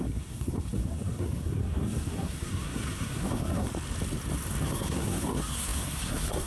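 Small single-engine propeller plane taxiing at low power, its piston engine and propeller running near idle and getting louder and brighter as it nears.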